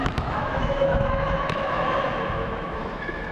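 Basketball bouncing on a hardwood gym floor: a handful of sharp, irregularly spaced thuds.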